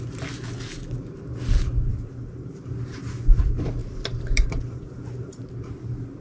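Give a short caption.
Scissors snipping fabric in short, scattered cuts, with fabric handling and a few soft knocks on the work surface.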